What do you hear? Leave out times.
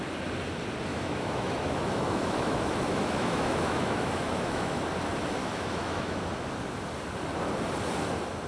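Surf breaking and washing up onto a sandy beach, a steady rush of water that swells and eases as the waves come in.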